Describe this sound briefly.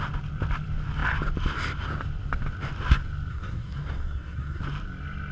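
Off-road dune buggy's engine running steadily, heard from inside the cab, with scattered knocks and rattles.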